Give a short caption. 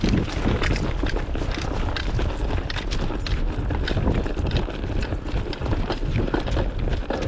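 A dog running across a grass field, its footfalls thumping close to a camera strapped to it, with rustling and knocks from the harness.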